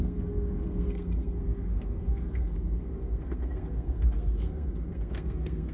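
Cabin noise inside an Airbus A320-214 rolling on the ground after landing: a steady, heavy low rumble with a few steady hum tones, and scattered light clicks and rattles.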